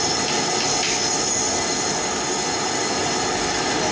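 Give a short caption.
Large engine lathe turning a ship engine's chrome cylinder liner, the turning tool cutting the metal.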